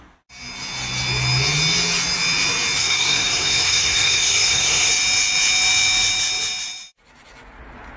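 Handheld electric rotary tool running at high speed with a steady high-pitched whine, its motor pitch rising as it spins up just after it starts. It starts and stops abruptly, followed by faint rubbing of the stone on a sandpaper block.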